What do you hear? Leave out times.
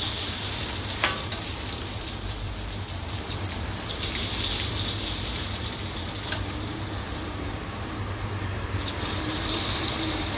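Egg and enoki mushroom omelette batter sizzling and crackling as it fries in hot oil in a steel wok.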